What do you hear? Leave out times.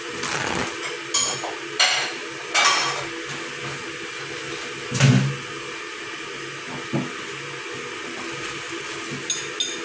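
A child eating noodles: slurping strands in and chewing, with a plastic fork scraping and clicking against a ceramic bowl.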